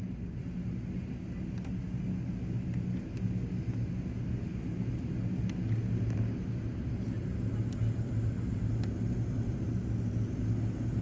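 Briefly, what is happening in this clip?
Airbus A380 cabin noise during the climb after takeoff: a steady low rumble of the engines and rushing air, heard from a window seat inside the cabin.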